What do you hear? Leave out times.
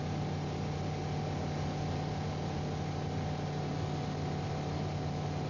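Aero AT-3 light aircraft's piston engine and propeller running steadily in flight, heard inside the cabin as an even drone with a few fixed tones over a steady noise.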